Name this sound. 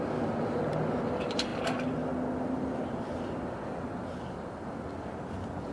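rumble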